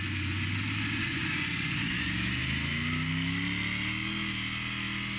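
Off-road mud truck's engine revving under load as it climbs a steep dirt bank, its pitch rising about two seconds in and holding high.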